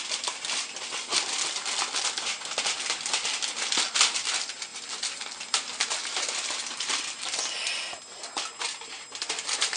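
Aluminium foil crinkling and crackling as it is pushed and worked by hand inside a cut-open plastic soda bottle. It is a dense, continuous run of small crackles that eases off briefly near the end.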